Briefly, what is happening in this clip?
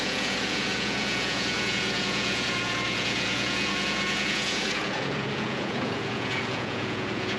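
Frick circular sawmill running.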